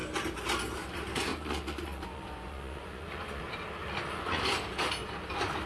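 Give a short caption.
Komatsu tracked excavator's diesel engine running steadily, with irregular metallic clanks and knocks from the working machine.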